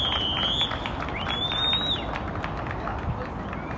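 Referee's whistle blown twice: a long blast, then a shorter one about one and a half seconds in, rising slightly in pitch.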